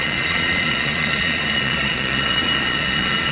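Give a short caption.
Heavy transport helicopter running, heard from inside its cabin at the open cargo-hook hatch: a loud, steady rush of rotor and engine noise with several high, steady whining tones over it.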